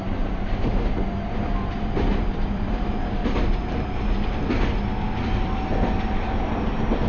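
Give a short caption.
Toyo IGBT-VVVF inverter and traction motors of a JR East E127-0 series electric train whining with a steadily rising pitch as the train accelerates from about 25 to 80 km/h, heard inside the car. Wheels click over rail joints, the clicks coming faster and growing louder as speed builds.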